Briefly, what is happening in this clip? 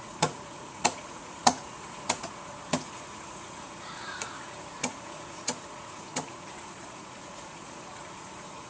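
Hand tools hollowing out a log dugout canoe hull.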